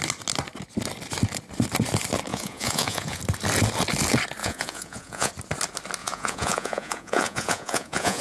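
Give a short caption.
Clear plastic shrink-wrap being torn and peeled off a CD by hand: a dense run of irregular crinkling and crackling.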